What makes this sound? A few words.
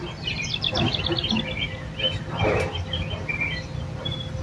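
birds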